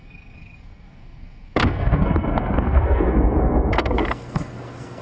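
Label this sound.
rifle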